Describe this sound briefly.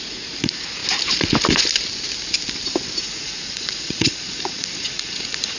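Wood campfire crackling and popping while metal tongs rake glowing embers. After a sudden cut it turns much quieter, with sparse clicks of a knife slicing carrot rounds that drop into an aluminium pot.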